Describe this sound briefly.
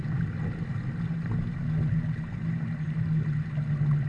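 Water rushing along the hull of a Viper sport boat heeled under sail, mixed with wind on the microphone.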